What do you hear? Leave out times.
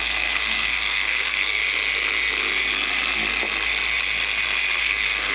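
Electric orbital car polisher running steadily with a foam pad, polishing car paint with a finishing polish, with a high steady whine.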